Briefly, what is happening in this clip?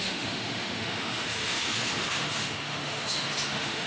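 Street traffic noise.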